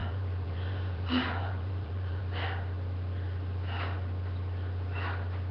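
A woman's breathing during toe-touch crunches: five short, sharp breaths, one with each rep, about every second and a quarter, over a steady low hum.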